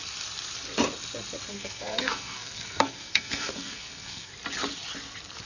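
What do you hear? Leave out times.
Sambal paste and petai beans frying in a wok with a steady sizzle, while a spatula is stirred through them, scraping and knocking against the pan again and again.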